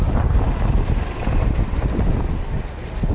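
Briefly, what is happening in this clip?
Wind buffeting the microphone over the noise of street traffic.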